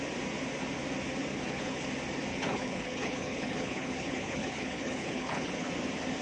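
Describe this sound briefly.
Caterpillar excavator's diesel engine and hydraulics running steadily while it loads a dump truck.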